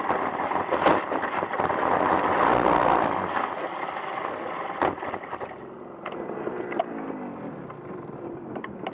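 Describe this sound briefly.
Honda two-stroke shifter kart engine running at low revs off the throttle, its pitch sagging as the kart slows.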